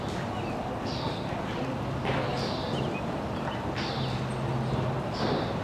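Horse cantering on sand footing in an indoor arena: soft, muffled hoofbeats with a regular swish about every second and a half.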